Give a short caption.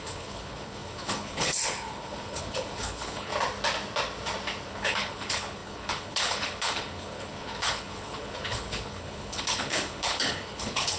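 Kitchen clatter: irregular clicks and knocks of dishes, pots and utensils being handled.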